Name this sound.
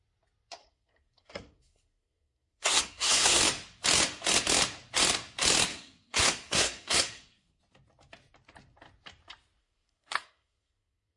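impact wrench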